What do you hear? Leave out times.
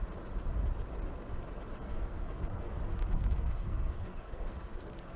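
Cumbre Vieja volcano erupting: a continuous deep rumbling roar from the lava-fountaining vent, with a few faint crackles.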